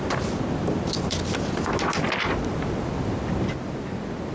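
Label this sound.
rustling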